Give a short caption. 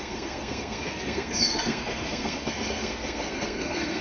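Indian express train's LHB passenger coaches running past: a steady rumble of steel wheels on rail.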